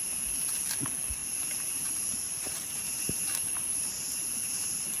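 Steady high-pitched drone of insects, such as cicadas or crickets, with a few soft knocks and clicks scattered through it.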